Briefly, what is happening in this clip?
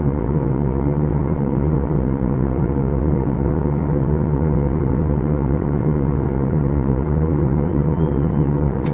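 Steady cabin noise of an Airbus A321neo in flight: the drone of its CFM LEAP-1A engines and rushing airflow, with a steady hum.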